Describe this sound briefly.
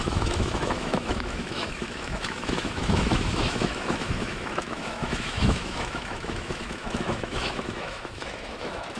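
Hardtail mountain bike rolling fast down a dirt trail: wind buffeting the action-camera microphone over tyre noise on loose ground, with frequent clicks and knocks from the bike.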